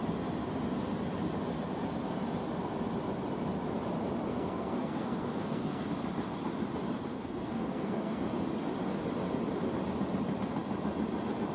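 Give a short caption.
Freight train cars rolling past: a steady rumble of steel wheels on rail.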